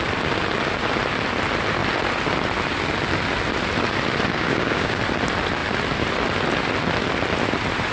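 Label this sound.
rain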